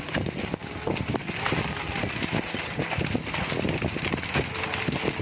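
Pot of shrimp simmering, with dense, irregular bubbling and popping.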